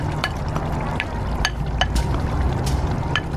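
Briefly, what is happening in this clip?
A slotted wooden spoon scraping a thick paste out of a bowl into a cast-iron pot of simmering tomato sauce, with irregular clicks and pops over a steady low rumble.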